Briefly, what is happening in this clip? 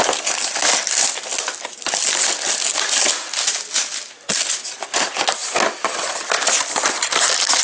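Plastic shrink-wrap being torn and crinkled off a sealed box of trading cards, with the cardboard box handled.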